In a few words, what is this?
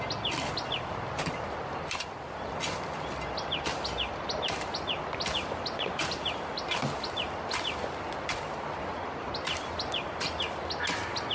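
chirping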